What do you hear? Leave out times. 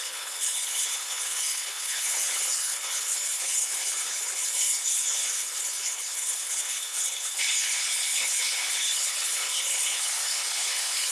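Benchtop table saw running and ripping narrow wooden strips lengthwise against the fence, a steady whining cut with a constant blade tone.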